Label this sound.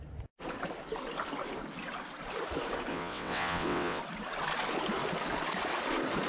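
river water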